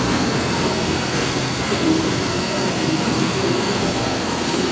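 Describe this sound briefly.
Eagle CP60H pyramid-style angle roll running, its rolls turning as a length of steel angle iron feeds through and is bent to a four-foot radius. A steady mechanical running noise.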